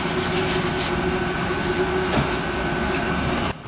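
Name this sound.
vacuum cleaner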